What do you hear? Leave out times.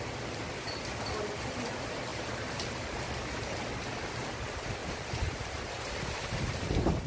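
Heavy rain pouring steadily, driven by strong gusty wind.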